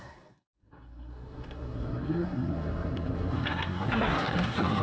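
Steady engine and road noise from a moving car, heard on a dashcam, starting after a brief silence near the start. About four seconds in it swells into a louder rush as a loaded log truck passes close alongside.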